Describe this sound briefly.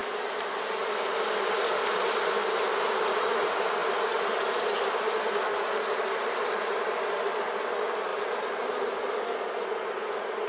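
Honey bee colony buzzing from an open hive.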